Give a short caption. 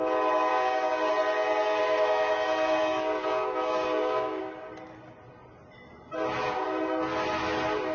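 Approaching diesel locomotive's multi-chime air horn sounding several notes at once in a series of long blasts.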